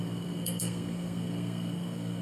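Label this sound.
computer click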